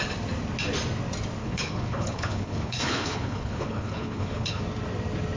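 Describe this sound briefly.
Cooking utensils clinking and scraping against metal pans, with scattered sharp clicks over a steady low hum.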